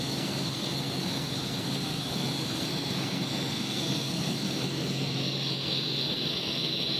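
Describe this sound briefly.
Helicopter engine and rotor noise heard from inside the cabin in cruise flight.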